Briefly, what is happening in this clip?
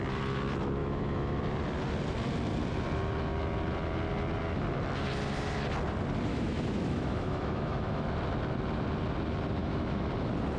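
Sport motorcycle engine heard from the rider's seat as the bike accelerates, its pitch climbing and dropping back several times as it shifts up through the gears, over steady wind rush on the microphone.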